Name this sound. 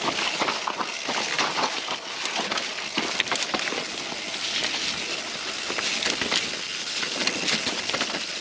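mountain bike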